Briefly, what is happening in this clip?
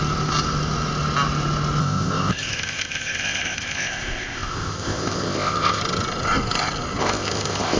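Small mini bike engine holding a steady high speed.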